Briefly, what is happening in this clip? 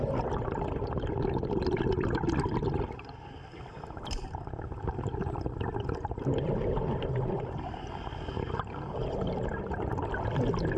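Underwater sound of a diver breathing.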